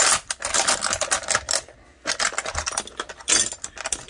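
Small hard pieces clicking and rattling in a container as they are sorted through by hand, in quick runs of clicks, a short pause about halfway, and a louder clatter near the end.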